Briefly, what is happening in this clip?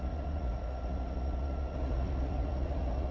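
EMD SD70ACE diesel-electric locomotive running steadily at high idle, its big diesel giving a constant drone with a steady high whine over it.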